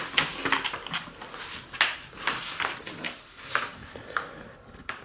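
Large printed paper instruction sheet rustling and crinkling as hands unfold it and smooth it flat, a series of crisp rustles that die away near the end.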